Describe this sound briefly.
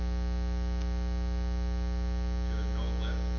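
Steady electrical mains hum with a buzzing ladder of overtones, the kind of ground-loop hum laid on a recording by its audio chain.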